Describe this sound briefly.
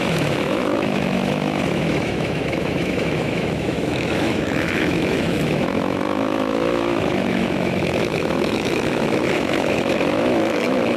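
Motocross dirt bike's engine, heard from on the bike, revving up and falling back over and over as it is ridden hard round the track.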